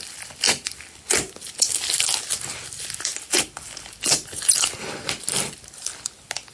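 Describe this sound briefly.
Hands kneading, stretching and squishing a large mass of glossy slime mixed with foam beads, making irregular sticky pops, crackles and squelches that come thick and fast in bursts.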